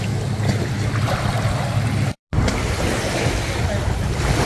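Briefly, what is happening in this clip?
Small waves washing and lapping on a sandy shore.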